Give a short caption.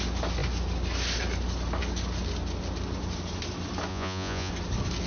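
Dry seasoning shaken from a shaker onto raw whole chickens in a metal baking tray: faint, soft shaking strokes over a low steady room hum.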